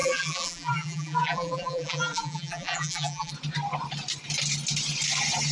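Batter-coated pumpkin flowers frying in shallow oil on a flat pan: faint, scattered crackles and ticks of spitting oil over a low steady hum. The sizzle grows a little louder about five seconds in, as another fritter goes into the pan.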